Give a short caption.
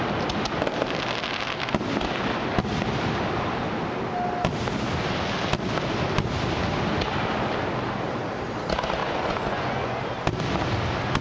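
Aerial fireworks display: a continuous, dense barrage of shell bursts, with many sharp bangs in quick succession over a steady rumble.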